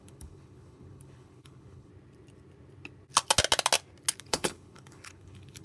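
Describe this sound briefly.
Sticky tape being handled and applied to glass over paper: light clicks and taps.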